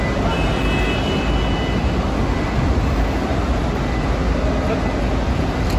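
Steady outdoor traffic din at an airport kerb, with a constant low rumble and faint indistinct voices.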